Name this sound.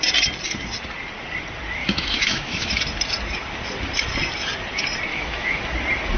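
insect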